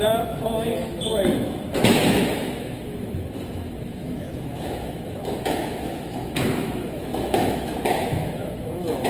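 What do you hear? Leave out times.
Squash rally.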